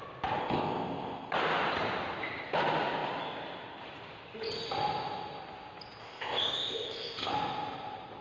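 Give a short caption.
Badminton rally.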